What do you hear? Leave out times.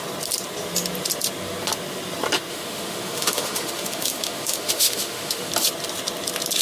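Stainless steel heat-treating foil being handled and folded around a knife blade: irregular crinkling with small metallic clicks and clinks throughout.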